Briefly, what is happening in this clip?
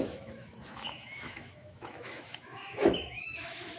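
Wooden planks knocking against one another as they are picked up and moved, a few separate knocks.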